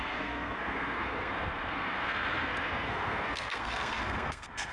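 A peacock bass splashing into the water as it is let go beside the boat: a quick flurry of splashes from about three and a half seconds in, over a steady rushing noise that drops away sharply just after.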